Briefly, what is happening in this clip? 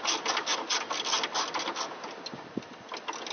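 Hand ratchet with a 7 mm socket clicking as it turns out the screws holding the factory radio.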